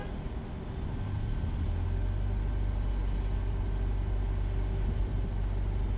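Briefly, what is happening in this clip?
LeeBoy 8515B asphalt paver's diesel engine running steadily, its note shifting a few times.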